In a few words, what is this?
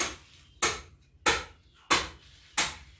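knocks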